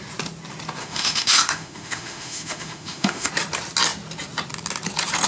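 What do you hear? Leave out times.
Tape being peeled and torn off a plastic-and-cardboard phone-case retail box, with packaging crinkling and clicking as it is handled.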